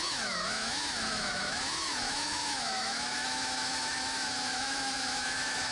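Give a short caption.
GEPRC Cinelog 35 cinewhoop's brushless motors and ducted propellers whining, close to the onboard camera's microphone.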